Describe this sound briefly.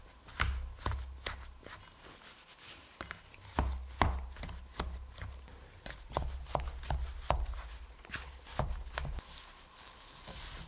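Plastic spatulas cutting cubed butter into a flour and matcha mixture in a mixing bowl.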